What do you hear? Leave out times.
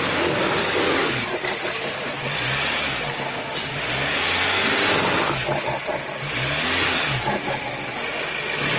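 Engine of an off-road 4x4 revving up and down in repeated bursts as it crawls up a rutted, muddy trail.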